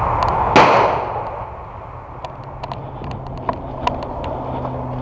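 A single loud, sharp bang about half a second in, with a ringing tail that dies away over about half a second, followed by a few faint scattered clicks.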